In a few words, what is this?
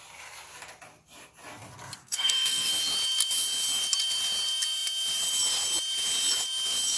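bandsaw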